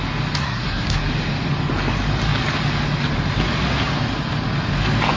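Jeep Wrangler engine running at low revs as it crawls over a rocky off-road track: a steady low rumble, with a few faint clicks.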